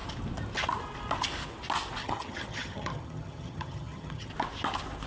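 The end of a one-wall handball rally: sharp slaps of the small rubber ball hit by hand and smacking off the concrete wall and court, the loudest a little under two seconds in, with footsteps on the court.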